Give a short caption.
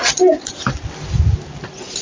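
Plush toys being handled: faint rustling and a few light knocks.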